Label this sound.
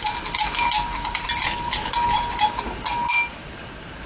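spoon stirring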